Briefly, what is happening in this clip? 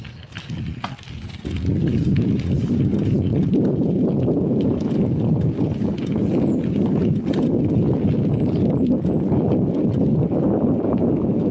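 Wind buffeting a phone's microphone while riding along a road, a rough rumbling noise.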